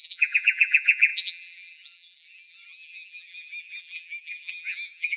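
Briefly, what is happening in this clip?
Brown bear growling.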